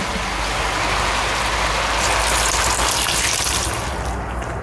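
Hot water being poured from a glass into a pan of fried onions, carrots and spices for plov. The pour runs steadily, grows brighter in the middle and trails off near the end.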